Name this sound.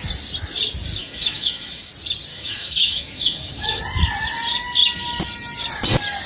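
rooster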